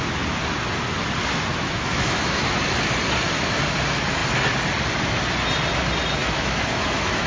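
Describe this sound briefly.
Steady low rumble of busy road traffic.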